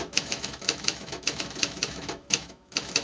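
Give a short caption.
Keys of a 1949 Remington portable manual typewriter clacking in quick runs, with short pauses between bursts.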